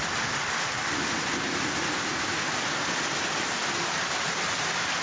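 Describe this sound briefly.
Heavy rain pouring down steadily in a downpour.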